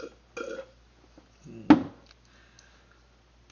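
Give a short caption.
A person's mouth noises after swallowing liquid foundation.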